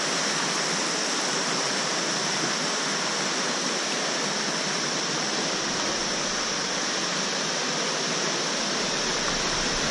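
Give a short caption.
Fast mountain river running over boulders in white-water rapids: a steady, even rush of water.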